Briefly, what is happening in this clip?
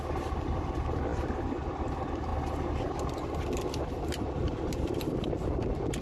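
Ratchet tie-down straps being worked by hand to cinch loaded produce bins onto a flatbed trailer.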